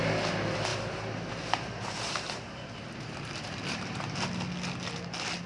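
Plastic packaging rustling and crackling with scattered sharp clicks as a water heater element is unwrapped from black bubble wrap and a clear plastic bag, over a low steady hum.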